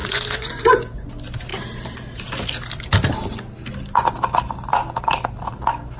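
Small plastic toy packaging being handled: a crinkling rustle near the start, a knock about three seconds in, then a quick run of light clicks and taps.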